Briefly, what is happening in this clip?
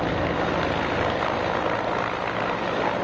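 Helicopter flying in and descending to land, its rotor and engine running steadily and loud.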